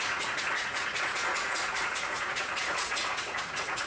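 Hands clapping quickly and steadily, about six sharp claps a second.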